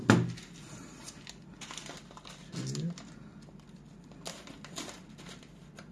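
Light plastic clicks and knocks as the magazine is slid out of an XK918 all-plastic toy airsoft pistol and set down on the table, the sharpest click about a third of a second in, followed by scattered soft rustles and clicks of handling.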